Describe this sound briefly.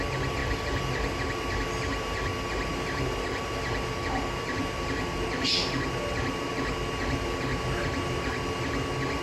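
Creality Ender 3 3D printer printing: its cooling fans run with a steady hum and tone, while the stepper motors whir in short changing runs as the print head moves.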